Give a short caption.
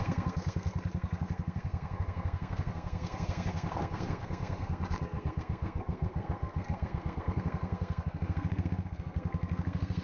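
Royal Enfield Thunderbird 350X single-cylinder engine running at low speed with a steady, rhythmic exhaust beat while the bike is ridden along a rough dirt trail.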